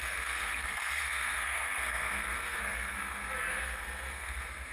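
Indoor ice rink ambience: a steady low rumble and hiss, with one sharp knock a little over half a second in.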